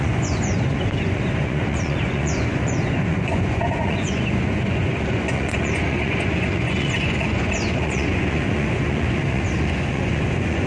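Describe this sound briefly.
Steady hum of distant road traffic.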